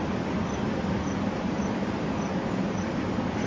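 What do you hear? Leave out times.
Outdoor wildlife ambience.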